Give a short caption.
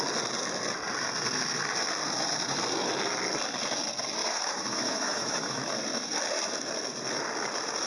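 Skateboard wheels rolling on rough asphalt.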